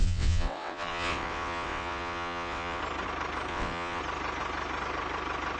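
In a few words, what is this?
motor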